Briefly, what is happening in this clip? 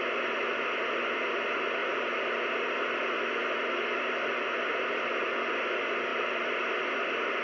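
Two-way radio receiver hissing with steady static, no signal coming through between transmissions. The hiss is even and unchanging throughout.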